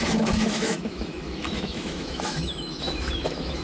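A knock and about a second of rustling as a beehive is handled and closed up, followed by faint birds chirping.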